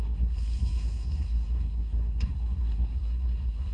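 Sportfishing boat's engines running with a steady low rumble.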